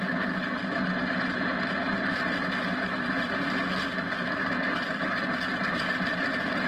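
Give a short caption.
Steady rushing wind and road noise on an onboard camera as a kart runs fast downhill, with no changes or breaks.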